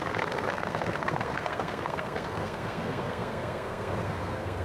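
Gallery of golf spectators applauding a shot played onto the green. The clapping dies away about halfway through, leaving wind noise.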